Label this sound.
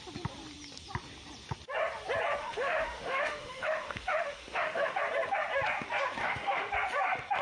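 animal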